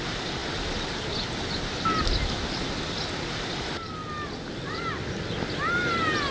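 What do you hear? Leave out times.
Outdoor countryside ambience, cut together in segments.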